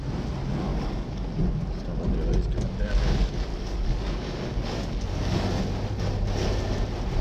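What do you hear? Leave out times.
Hurricane-force cyclone wind and driving rain heard from inside a car: a loud, deep rumble that swells and eases in gusts without letting up.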